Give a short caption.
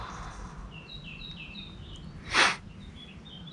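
A small songbird chirping in short high notes.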